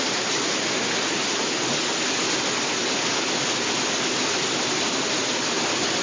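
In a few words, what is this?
hail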